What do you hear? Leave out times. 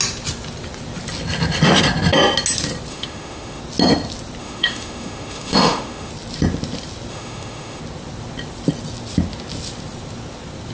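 Metal cutlery cutting through a chicken-and-waffle stack and scraping and clinking on a plate.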